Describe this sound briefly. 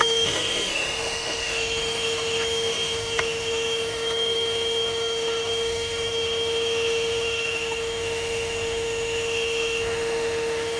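Vacuum cleaner running steadily as its hose nozzle sucks dust, sand and dirt out of a car's engine air filter housing.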